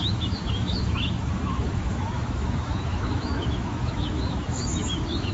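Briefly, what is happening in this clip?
Small birds chirping in short clusters of quick high notes, a few times with pauses between, over a steady low outdoor rumble.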